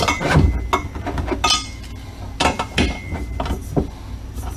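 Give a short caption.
Irregular metallic clinks and knocks of a wrench and bolts against the metal base and column flange of a WEN 4208 drill press as the column bolts are tightened.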